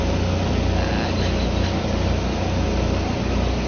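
Pasig River ferry's engines running steadily underway, heard from inside the passenger cabin as a constant low drone.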